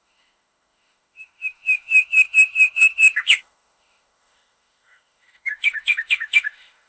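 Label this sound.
bird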